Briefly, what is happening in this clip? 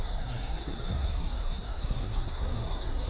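Crickets trilling steadily, a thin high continuous tone, over a low outdoor rumble.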